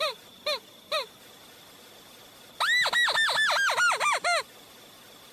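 Crake calls played from a hunters' lure recording: four short down-slurred notes about half a second apart, then after a pause a fast run of about ten arched notes that drop lower in pitch toward the end.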